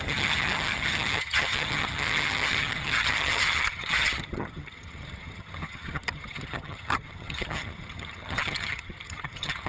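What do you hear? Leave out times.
Whitewater of a large breaking set wave churning over and around a board-mounted waterproof camera held under in the surf.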